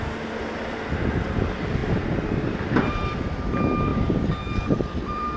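Backup alarm of snow-clearing heavy equipment beeping repeatedly, starting about halfway through, over a low rumble.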